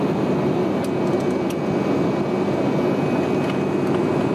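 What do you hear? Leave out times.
ATR 72 turboprop engine and propeller droning steadily in cruise, heard from inside the passenger cabin, with a steady high whine over the low drone.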